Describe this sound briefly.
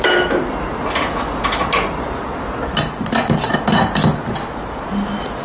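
Plastic food containers being handled: clicks and knocks as lids are pressed on and the boxes are stacked and set on a countertop, in several short clusters.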